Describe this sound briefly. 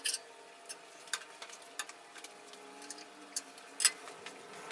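Irregular light metallic clicks and taps from fitting a bandsaw's table to its trunnions and working its fixing screws.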